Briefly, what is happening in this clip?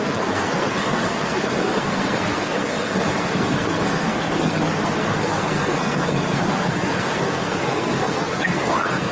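Muddy flash-flood water rushing down a rocky wadi channel, a steady rush of water. The sound changes character a few times at edit cuts.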